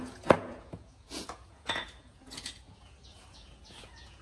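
Cleaver chopping through a crocodile leg on a wooden chopping block: two hard chops about half a second apart at the start, then a few lighter knocks as the pieces are moved. Faint bird chirps in the background after that.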